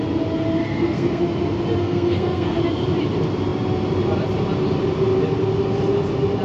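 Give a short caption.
Siemens/Matra VAL 208 rubber-tyred metro train running through a tunnel.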